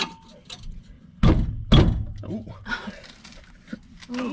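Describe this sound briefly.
Hand ratchet wrench clicking in quick runs as it works the strut-to-steering-knuckle bolts on a car's front suspension.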